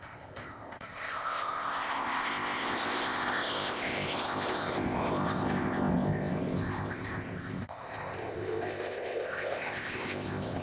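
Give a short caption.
Jet aircraft flying airshow passes: a loud engine rush that swells and fades several times.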